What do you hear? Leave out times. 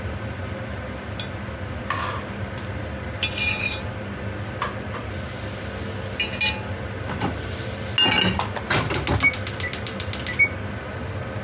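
Whole eggplants sizzling in a dry, very hot mini cast-iron Dutch oven, cooking in their own moisture with no oil. Metal tongs clink against the pot as they are turned, with a few loud clanks of cast iron and many small clicks.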